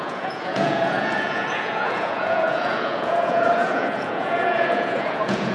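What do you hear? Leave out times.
Dodgeballs bouncing and smacking in a gym, many short impacts, over a constant din of players and spectators shouting, echoing in a large hall.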